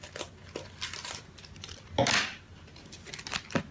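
Foil Pokémon card booster pack being crinkled and torn open, with a loud rip a little over two seconds in among smaller crackles.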